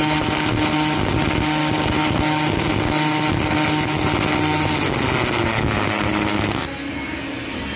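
MIG welding arc from a CEA TreoStar welder with a push-pull torch: a loud, steady hiss and crackle with a faint steady hum under it. The arc stops about six and a half seconds in, leaving a quieter hiss.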